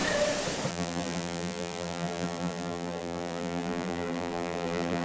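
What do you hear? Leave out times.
Steam locomotive hauling passenger coaches approaches, its sound growing steadily louder.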